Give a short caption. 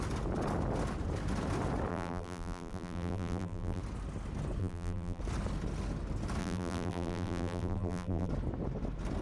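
Off-road pickup truck driving over desert sand.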